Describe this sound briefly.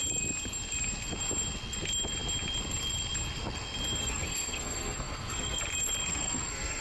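Mountain bike rolling fast down a dirt singletrack: heavy wind rumble on the camera microphone over rough tyre and trail noise, with a thin high ringing tone running throughout.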